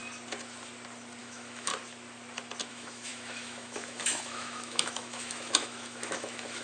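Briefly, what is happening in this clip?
Light, irregular clicks and ticks of a hand-turned screwdriver bit working a screw out of a plastic leaf blower housing, with small handling knocks, over a steady low hum.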